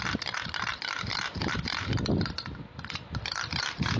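Metal spoon stirring and scraping around a small metal bowl, mixing a thick powder-and-liquid face-pack paste: a quick, irregular run of scrapes and clinks.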